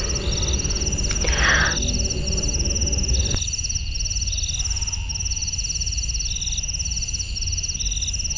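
Crickets chirping in a steady repeating pulse over a faint hum, with a short breathy sound about one and a half seconds in and a louder low swell just after.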